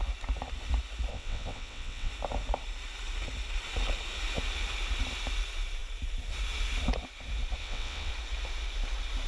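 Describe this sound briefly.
A board sliding down a slope of loose volcanic gravel.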